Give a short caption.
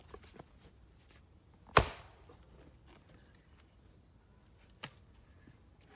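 Two heavy axe blows into a round of black locust firewood, each a sharp crack with a brief ringing tail.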